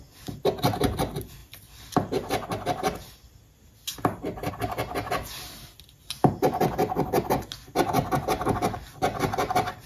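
A coin scraping the coating off a lottery scratch-off ticket: spells of rapid back-and-forth strokes, each about a second long, broken by short pauses.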